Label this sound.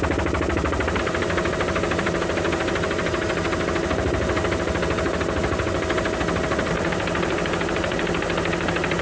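aircraft engine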